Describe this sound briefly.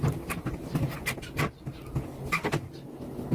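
Irregular clicks and light knocks of plastic parts and wiring being handled inside a washing machine's top panel, over a steady low hum.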